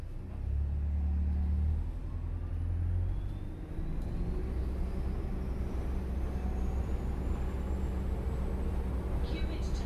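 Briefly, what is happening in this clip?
Cabin sound of an Alexander Dennis Enviro400H hybrid double-decker bus on the move: a low engine and road drone, with the electric traction motor's whine climbing steadily in pitch as the bus gathers speed.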